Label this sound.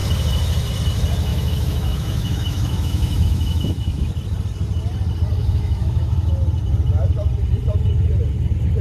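car engine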